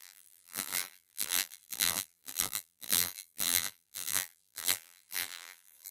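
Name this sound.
hand trowel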